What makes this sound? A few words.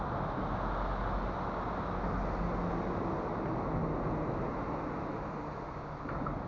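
road traffic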